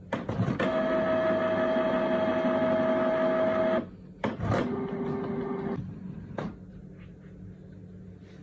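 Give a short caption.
Canon PIXMA G3420 ink tank printer's mechanism whirring with a steady hum as it runs its first-time ink system initialization after the tanks are filled.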